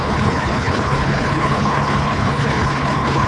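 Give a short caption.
Hokuriku Juki Kogyo narrow-gauge diesel locomotive's engine running steadily while under way.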